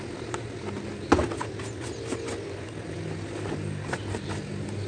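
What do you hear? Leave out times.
A motor vehicle engine running steadily in the background, with scattered sharp clicks and knocks from the suitcase and its zipper being handled.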